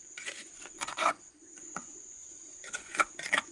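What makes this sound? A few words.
trowel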